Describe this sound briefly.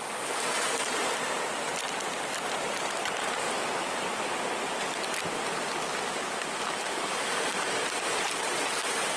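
Sea surf washing and churning against rocks.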